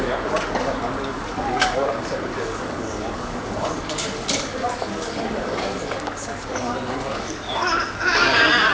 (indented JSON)
{
  "title": "Walter-Friedrich-Straße, Berlin Buch - outside cafe ambience",
  "date": "2019-02-17 14:40:00",
  "description": "in front of a bakery cafe\n(Sony PCM D50)",
  "latitude": "52.63",
  "longitude": "13.50",
  "altitude": "57",
  "timezone": "GMT+1"
}